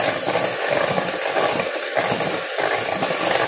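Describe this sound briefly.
Handheld electric mixer running at slow speed, its beaters whirring and clicking against a glass bowl as they beat thick cheesecake batter.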